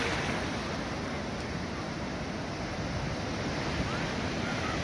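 Shallow sea surf washing over a sandy beach: a steady rush of breaking waves, with wind on the microphone.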